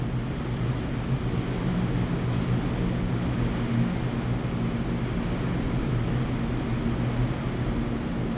hilltop underneath big antenna array recorded in the wind shadow of a building, wind force S 29km/h
Cerro Sombrero was founded in 1958 as a residential and services centre for the national Petroleum Company (ENAP) in Tierra del Fuego.
Primavera, Región de Magallanes y de la Antártica Chilena, Chile